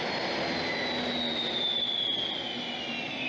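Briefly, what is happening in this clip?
Haas SL-40T CNC lathe spindle with its 15-inch three-jaw chuck finishing a spin-up.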